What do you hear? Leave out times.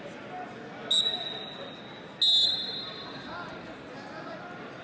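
Wrestling referee's whistle, several short shrill blasts over gym chatter.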